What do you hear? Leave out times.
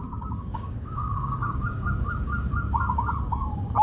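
Sumbawa zebra dove (perkutut) singing: soft, rapid, stuttering coos broken by about eight loud, short 'kook' notes, each rising and falling briefly in pitch.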